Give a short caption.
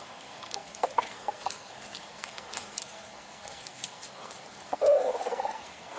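Chickens clucking softly, short low calls coming on and off.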